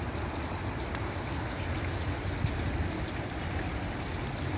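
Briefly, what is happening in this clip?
Outdoor background noise.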